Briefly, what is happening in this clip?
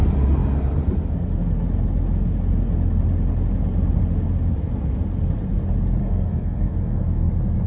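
Steady low rumble of a car driving, heard from inside the car.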